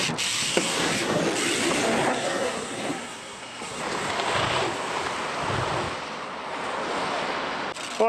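Mountain bikes rolling down wooden ramps and dirt make a steady rushing noise, with wind on the microphone. There are a couple of short knocks in the first second or two.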